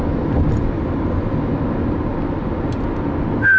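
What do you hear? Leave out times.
Steady road and engine noise heard inside a car cruising on a highway, a low even rumble.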